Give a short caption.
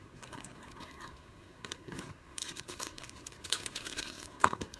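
Handling noise of small plastic drone parts: light clicks and taps as propeller guards and pieces are picked up and set down on cardboard.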